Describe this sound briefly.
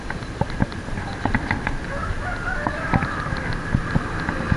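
Mountain bike rolling downhill on an asphalt road, its chain and frame rattling with irregular sharp clicks and knocks over the bumps.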